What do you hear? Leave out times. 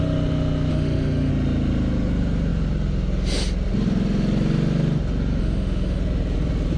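Ducati motorcycle's V-twin engine heard from on board, its pitch repeatedly climbing under acceleration and falling back as the throttle is rolled off, with wind noise on the microphone.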